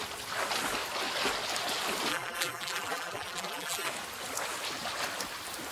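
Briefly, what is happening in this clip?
Heavy rain falling steadily: a dense hiss of raindrops spattering over open ground.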